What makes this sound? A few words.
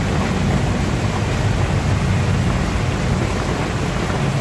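rain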